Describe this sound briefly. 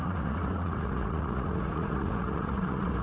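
Go-kart engine running hard, heard from on board the kart.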